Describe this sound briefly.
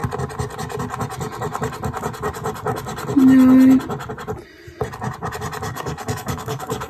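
Edge of a coin scraping the scratch-off coating from a paper scratchcard in quick, rough strokes.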